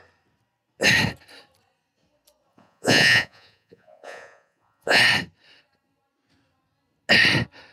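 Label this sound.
breathing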